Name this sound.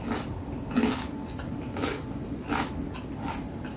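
chewing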